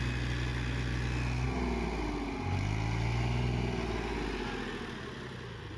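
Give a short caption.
Farm tractor engine running hard under load as it pulls a stuck trailer on a chain.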